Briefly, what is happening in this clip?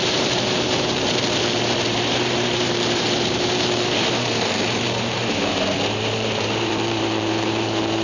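Racing sidecar outfit's engine running hard, heard from the outfit itself with wind rush over the microphone. Its pitch holds steady between gear changes and steps several times.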